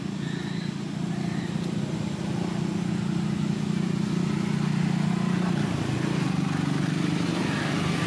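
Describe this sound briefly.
A steady low engine drone, a motor vehicle running nearby, slowly growing louder.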